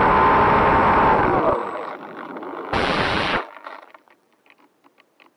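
Onboard audio of a small electric FPV foam plane on landing: airflow rush and the motor's steady whine, which winds down and stops about one and a half seconds in. About a second later comes a brief loud scraping rush as it touches down and slides through grass, followed by faint scattered ticks.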